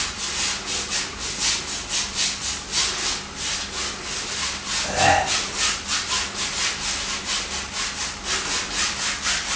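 A one-inch paintbrush scrubbing back and forth on canvas, blending phthalo blue into a wet sky in quick, even strokes, about four or five a second.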